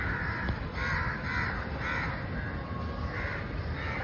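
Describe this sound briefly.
A flock of crows cawing.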